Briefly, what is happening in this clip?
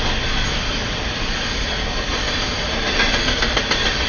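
Freight train of covered hopper cars rolling past close to the track, steel wheels clattering over the rails.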